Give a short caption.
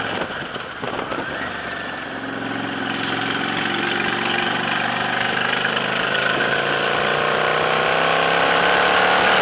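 Motorcycle engine running on the move, with wind buffeting the microphone.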